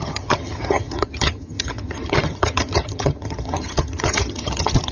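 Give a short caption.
Packaging of a 2013 Prominence football card box being torn and crinkled as it is opened, with irregular sharp clicks and rustles.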